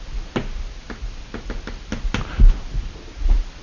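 Chalk tapping and scratching on a blackboard in a run of short, faint strokes, with one dull thump about two and a half seconds in.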